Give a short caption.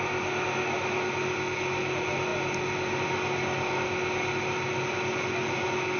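Steady machine hum with several held tones under a light hiss, unchanging throughout.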